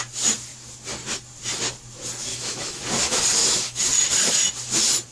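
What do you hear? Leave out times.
Scattered kitchen handling noises: light knocks and rustling.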